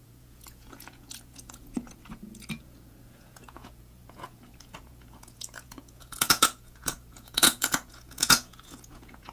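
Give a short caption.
Close-miked eating of spicy marinated raw crab (yangnyeom-gejang). Wet sucking of meat and sauce from the crab pieces and fingers is mixed with chewing and crunching of the shell.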